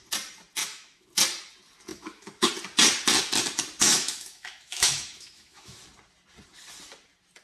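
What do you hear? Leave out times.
Cardboard boxes and plastic packaging being handled and packed.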